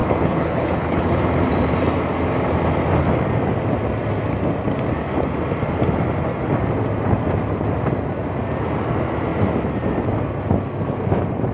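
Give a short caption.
Motorcycle engine running while riding, over steady road and wind noise.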